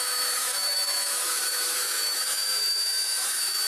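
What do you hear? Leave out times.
Immersion (stick) blender running steadily in a stainless-steel saucepan, puréeing radish-leaf velouté with butter until it is smooth.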